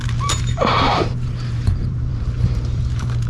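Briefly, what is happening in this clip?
Handling noises: rustles of a paper parts packet and light knocks and scrapes of parts on concrete, in three short bursts over a steady low hum.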